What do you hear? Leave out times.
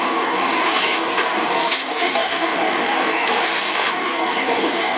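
Vacuum cleaner running steadily with a motor whine, its crevice nozzle sucking dust out of an open CB radio chassis. Several brief scratchy rustles come as a paintbrush sweeps the dust toward the nozzle.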